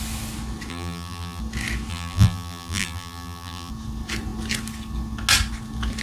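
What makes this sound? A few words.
drill pen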